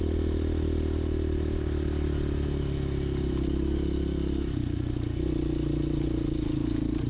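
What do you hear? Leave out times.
Dirt bike engine running while riding a trail, its revs rising and falling with the throttle, with several brief drops in pitch where the throttle is rolled off or a gear is changed.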